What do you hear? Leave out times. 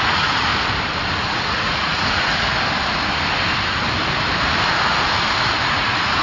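Aerojet Rocketdyne RS-25 liquid-hydrogen/liquid-oxygen rocket engine firing steadily at full power during a mainstage hot-fire test.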